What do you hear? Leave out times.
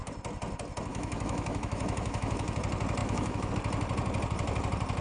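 Small single-cylinder four-stroke go-kart engine being pull-started with its recoil starter.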